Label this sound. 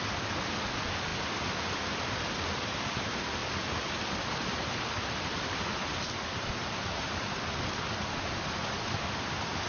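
river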